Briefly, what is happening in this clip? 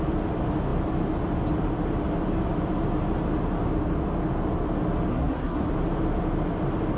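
Steady cabin roar inside a Boeing 777-300ER climbing out: engine and rushing-air noise with a steady low hum from its GE90 engines. A few faint ticks sound over it.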